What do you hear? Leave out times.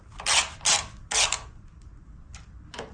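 Irregular sharp metallic clicks and light taps from a hand tool working at the governor linkage of a Honda GCV160 engine while the governor spring is being fitted.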